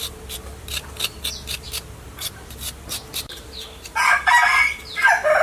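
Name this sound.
knife, rooster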